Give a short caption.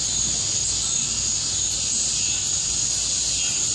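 Steady insect chorus, a high even trilling buzz that carries on without a break.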